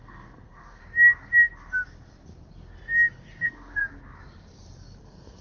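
Clear whistled notes in two short phrases of three, the third note of each phrase a little lower than the first two.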